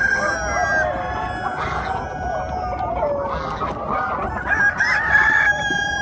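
A flock of chickens: roosters crowing over one another with hens clucking, several calls overlapping throughout.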